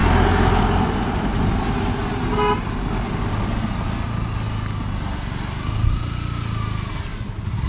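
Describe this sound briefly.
Motorcycle engine running hard on a rough, rocky track.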